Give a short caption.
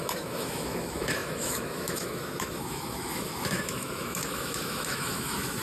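A steel ladle knocks and scrapes against a wok as chow mein noodles are stir-fried.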